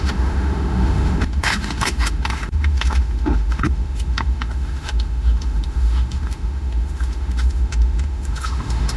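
Plastic snack wrappers crinkling as they are handled and opened, with a few sharp crackles about one and a half and three and a half seconds in.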